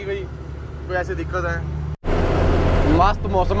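Goods truck's diesel engine running on the move, a steady low drone in the cab, with short bits of talk over it. A little over two seconds in, the sound cuts out for a moment and comes back as louder engine and road noise.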